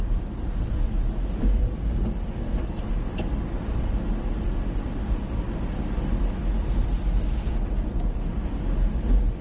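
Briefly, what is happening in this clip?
A car driving on rain-soaked, flooded roads: a steady low rumble of engine, road and wind noise.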